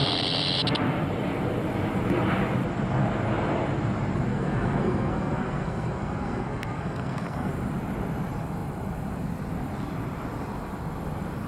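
Jet airliner passing overhead and flying away, its twin engines making a steady rumble that slowly fades.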